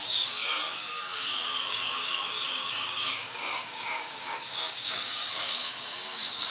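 Battery-powered Oral-B vibrating toothbrush buzzing steadily in the mouth, its bristles scrubbing the teeth with a hissing sound.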